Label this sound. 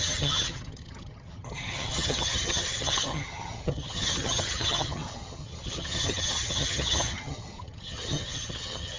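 fishing reel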